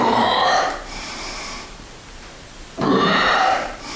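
A man breathing out hard twice, each breath lasting under a second and about three seconds apart: effortful exhalations as he presses heavy dumbbells up from the floor.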